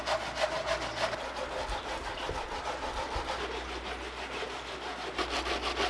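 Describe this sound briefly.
Raw cassava root grated by hand against a punched tin-sheet grater.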